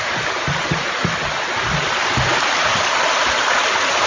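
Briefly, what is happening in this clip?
Shallow forest creek running steadily over its rocky bed.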